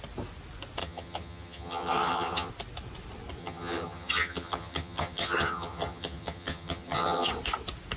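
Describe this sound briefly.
Fingertips patting and rubbing stick blush into the cheek to blend it: faint, irregular soft taps and clicks with a few brief rubbing sounds.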